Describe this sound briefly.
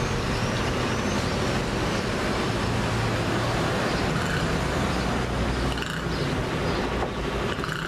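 Town traffic noise: vehicle engines running steadily as a continuous hum.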